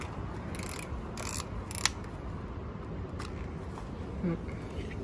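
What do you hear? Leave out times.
Kodak film camera being worked by hand.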